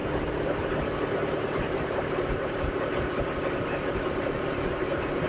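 Suzuki GS500E's parallel-twin engine running at a steady cruise, mixed with a steady rush of wind and road noise, heard through a microphone inside the rider's helmet.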